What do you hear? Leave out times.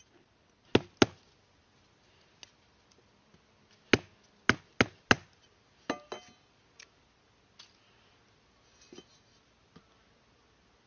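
Machete chopping and splitting bamboo sticks against a wooden stump.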